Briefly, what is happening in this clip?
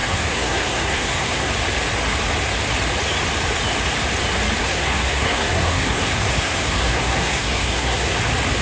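Steady, even rushing outdoor noise with no distinct events, the kind of hiss given by flowing water or wind.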